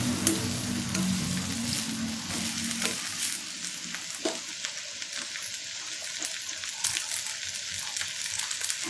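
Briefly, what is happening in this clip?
Cabbage and carrot strips sizzling in hot oil in a wok as they are stir-fried. A spatula scrapes and knocks against the wok.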